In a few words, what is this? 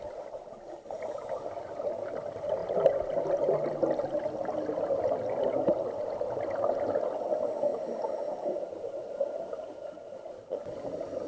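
scuba regulator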